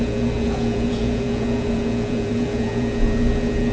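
Steady electrical hum with several constant tones over a low drone and faint room noise.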